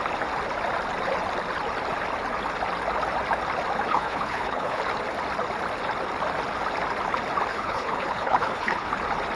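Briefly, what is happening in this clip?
Mountain stream pouring over a small rock-ledge cascade.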